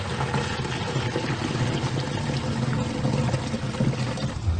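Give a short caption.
Liquid fertilizer mixed with iron pouring steadily from a plastic bucket into a plastic backpack sprayer tank, splashing into the tank.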